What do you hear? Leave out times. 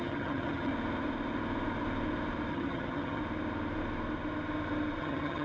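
Steady drone of a Cessna 182's piston engine and propeller, heard from inside the cabin during the descent to land.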